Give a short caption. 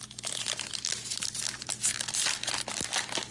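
Foil wrapper of a trading-card pack being torn open and crinkled by hand.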